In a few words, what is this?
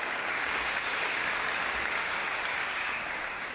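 applause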